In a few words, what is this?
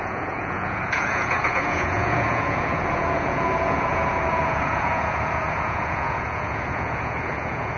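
truck engine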